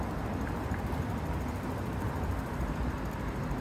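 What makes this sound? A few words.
traffic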